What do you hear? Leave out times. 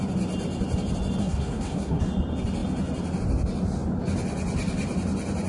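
Brown colored pencil shading on drawing paper: a faint, steady scratchy rubbing of back-and-forth strokes, with a few brief pauses as the pencil lifts.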